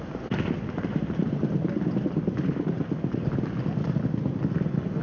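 Urban street ambience outside a railway station: a steady, dense jumble of background noise that gets abruptly louder about half a second in.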